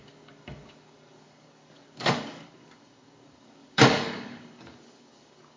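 Kitchen cabinet and appliance doors being worked: a couple of light clicks, a knock about two seconds in, then a louder, sharper bang about four seconds in as a door with a stainless bar handle is handled.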